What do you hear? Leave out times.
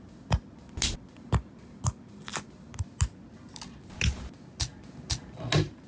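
Lego Technic plastic parts clicking and snapping as they are handled and pressed together.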